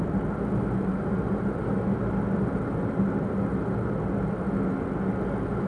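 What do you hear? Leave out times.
Cabin noise of a Daihatsu Move kei car on the move: its small three-cylinder engine hums under steady road and tyre noise, with a few brief knocks.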